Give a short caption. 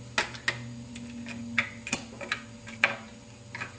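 Irregular small plastic clicks and ticks from a Lego model garbage truck being handled and worked by hand.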